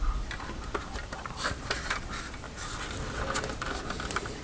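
Plastic halves of a 1/48 scale B-17G model fuselage being pressed and shifted against each other by hand: faint scattered clicks and scraping of plastic on plastic as the halves are test-fitted.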